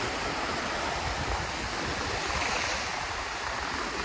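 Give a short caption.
Sea waves breaking and washing onto the beach.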